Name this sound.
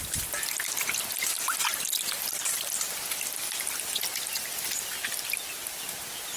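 water splashing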